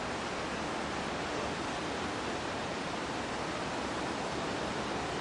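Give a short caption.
Steady, even rush of ocean surf breaking on a beach.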